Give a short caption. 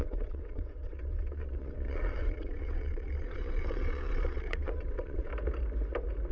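Bicycle riding over a dirt road, heard through a camera mounted on the bike. There is a steady, heavy low rumble of wind and road vibration on the microphone, with frequent small knocks and rattles from bumps.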